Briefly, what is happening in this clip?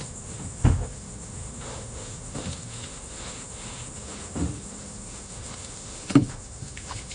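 Knife cutting through a raw tuna loin on a plastic cleaning table.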